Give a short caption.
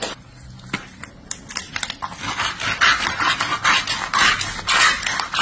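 Fillet knife scraping and cutting through a largemouth bass: bursts of rasping scrapes and clicks.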